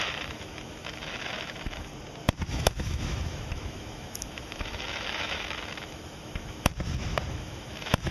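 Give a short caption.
Aerial fireworks display.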